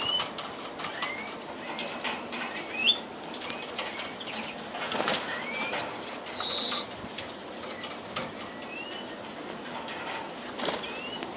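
Caged European greenfinches of the Scottish type calling with short rising notes every second or two, with one short buzzy note about six and a half seconds in. Sharp clicks and wing flutters come from birds moving about the cage.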